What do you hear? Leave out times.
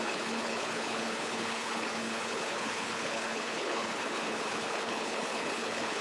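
R160 subway train running into an underground station and slowing to a stop: a loud, steady rumble of wheels and motors with a steady hum.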